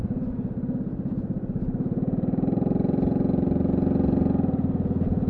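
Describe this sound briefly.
Honda C70's small four-stroke single-cylinder engine running steadily through a banana-style exhaust.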